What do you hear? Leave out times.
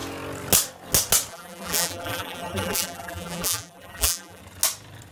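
Two Beyblade Burst tops, Vise Leopard and Leopard L4, whirring and clashing in a plastic stadium.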